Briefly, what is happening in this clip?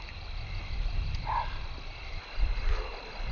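A steady high-pitched night chorus of calling creatures.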